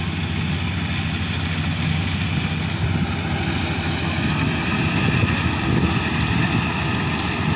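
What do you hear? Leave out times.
Kubota DC-35 mini rice combine harvester's diesel engine running steadily under harvesting load.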